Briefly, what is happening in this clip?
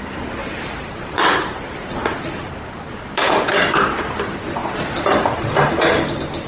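Metal clinks and clicks from a bolt-on clamp and an Allen key as the clamp is fitted and its bolt done up a little on one side.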